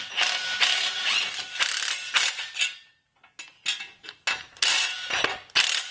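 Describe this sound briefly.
Ratchet with a 15 mm deep socket clicking rapidly as it runs nuts onto winch-plate carriage bolts. The clicking comes in runs.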